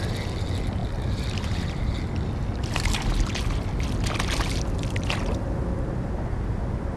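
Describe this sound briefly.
A largemouth bass splashing at the surface in several short bursts as it is reeled in on a spinning reel, over a steady low rumble.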